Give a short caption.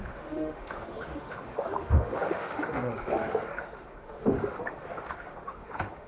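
Rushing river water around a kayak running rocky rapids, broken by several sharp knocks and splashes.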